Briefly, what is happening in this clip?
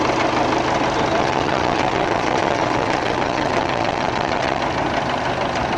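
Tractor engine running steadily under load as it pulls a PTO-driven bed-forming machine, the implement's tines, shares and forming roller working through the soil.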